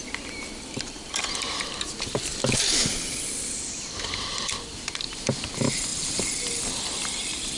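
Spinning rod and reel in use from a boat: scattered light clicks and knocks of tackle handling, with one loud swish of a cast about two and a half seconds in, falling in pitch, and a sharp click a couple of seconds later.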